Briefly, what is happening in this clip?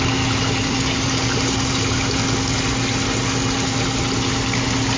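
Koi pond water circulation running.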